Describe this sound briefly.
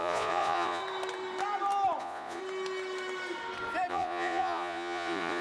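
A handball bouncing on the sports hall floor as the players dribble and pass, among overlapping children's shouts and calls that echo around the hall.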